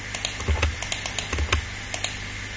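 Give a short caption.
Irregular clicking of a computer keyboard and mouse, in ones and short runs, with a few soft low thumps among them.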